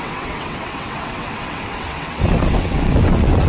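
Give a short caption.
Steady jet aircraft noise across an airport apron.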